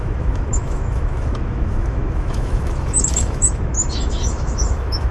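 Black-capped chickadee calling: a cluster of short high notes about three seconds in, then a quick run of rapidly repeated lower notes, over a steady low rumble.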